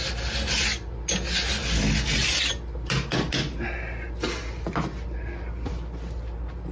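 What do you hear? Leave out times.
A flat file in a bar-dressing jig rasps along the steel rails of a chainsaw bar in two long strokes. This is the bar being dressed level.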